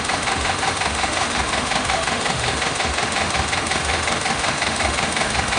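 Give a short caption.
Vintage tractor engine running steadily at low revs with a fast, even knock, close by, as it tows a heavy parade float at walking pace.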